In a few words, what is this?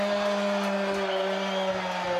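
commentator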